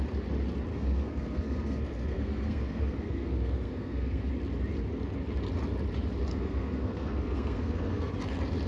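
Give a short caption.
A field of Tour modified race car engines rumbling steadily at low pace speed behind the pace car, one continuous loud drone with no sharp events.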